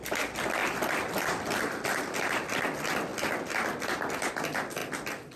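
Applause at the end of a string quartet piece, with one pair of hands close by clapping about three times a second. It starts sharply and dies away near the end.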